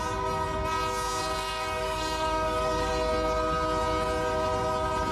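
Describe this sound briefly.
BNSF diesel-electric freight locomotives rumbling as they roll slowly by, with a faint whine that rises and falls.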